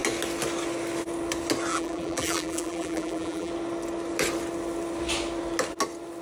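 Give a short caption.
Spatula stirring thick rava upma in a stainless steel pan, scraping and tapping sharply against the metal over a steady electric hum.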